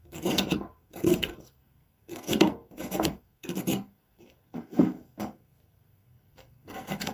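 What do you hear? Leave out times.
Raw carrot being pushed across a fixed utility-knife blade, cutting off rounds.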